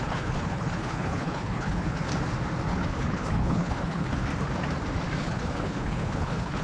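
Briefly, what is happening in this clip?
A pack of racing bicycles rolling past: a steady hiss of many tyres and drivetrains on the road.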